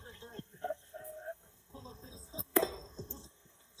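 A thrown metal washer lands with a single sharp clink about two and a half seconds in, against faint distant talk.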